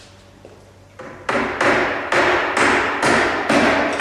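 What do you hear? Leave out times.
Hammer blows on the timber of a wooden boat under construction.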